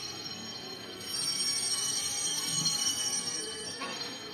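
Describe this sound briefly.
Altar bells rung at the elevation of the chalice during the consecration. There are three rings of bright, high, shimmering tones: the first is already sounding.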